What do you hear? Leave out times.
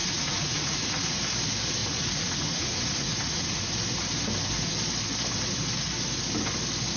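Pieces of hairtail frying in oil in a pan, a steady sizzle, with a few light clicks as they are turned with chopsticks and a spatula.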